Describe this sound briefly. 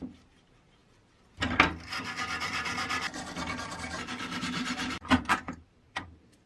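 Hand-tool work on an old metal Triumph balance scale being taken apart: two stretches of scraping and rubbing.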